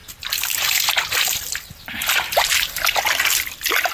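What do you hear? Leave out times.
Water scooped by hand from a pot and splashed in washing, in irregular sloshing splashes with short pauses.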